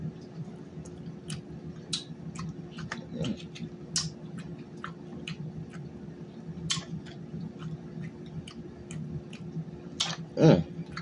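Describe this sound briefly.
Snow crab leg shells cracking and clicking irregularly as they are broken open by hand, mixed with chewing, over a steady low hum.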